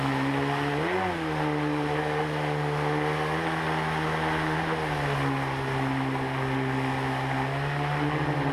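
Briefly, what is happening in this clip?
Mercury 25 jet outboard driving a small tunnel-hull inflatable boat upstream through rapids. The engine runs steadily.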